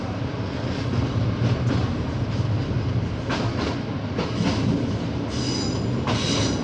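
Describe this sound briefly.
A passenger train running, heard from aboard: a steady low rumble and hum with clicks of the wheels over the rails.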